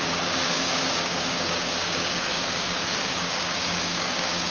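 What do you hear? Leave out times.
High-pressure water spray from a robotic truck-washing system, a steady loud hiss over a low machine hum, likely the pump.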